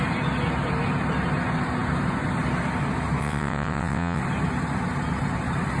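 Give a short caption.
Fire engine's diesel engine running steadily at a constant speed, driving the pump that feeds the hose line, with a continuous low hum. Faint voices come through now and then.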